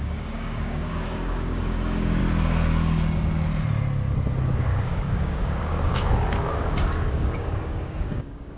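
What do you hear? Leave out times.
Street traffic with cars passing on a town road.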